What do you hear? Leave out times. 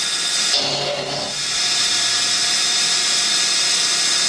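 CNC milling machine cutting steel with a dull end mill: a loud, steady whine of many tones over the hiss of flood coolant.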